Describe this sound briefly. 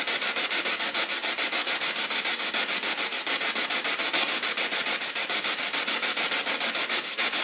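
Radio-scan static from a ghost box played through a small JBL portable speaker.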